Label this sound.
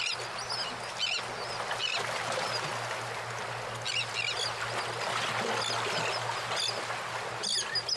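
bird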